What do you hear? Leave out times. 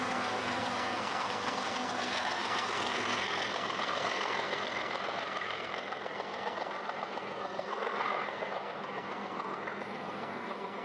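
Diesel-electric locomotives at the rear of a BNSF coal train running past and pulling away: a steady low engine drone over wheel and rail noise.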